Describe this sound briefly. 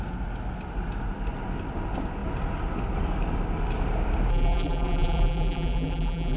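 Union Pacific diesel switcher locomotive's engine running with a steady low rumble as it moves away down the track.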